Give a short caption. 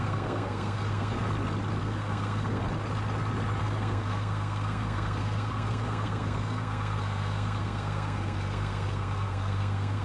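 Vehicle engine running steadily with a constant low drone as it drives slowly along a rough dirt track.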